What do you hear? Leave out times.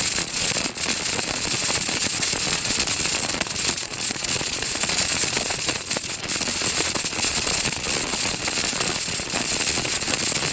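Onboard sound of a Caterham Roadsport race car at racing speed: its engine running hard, mixed with steady wind buffeting on the open car's microphone.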